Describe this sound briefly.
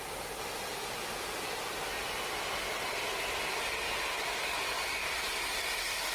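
Firework flower effect on a pole spraying a large burst of sparks.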